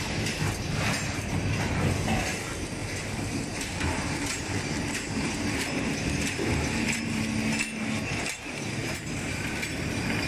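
Automatic plastic cutlery packing machine running: a dense, continuous clatter of small clicks and rattles over steady machine noise, with a short steady hum about two-thirds of the way through.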